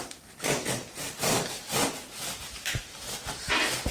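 Large knife cutting through the corrugated cardboard of a monitor box, the blade drawn along the box edge in short scraping strokes, about two a second.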